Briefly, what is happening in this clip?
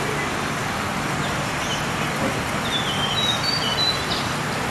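Outdoor ambience.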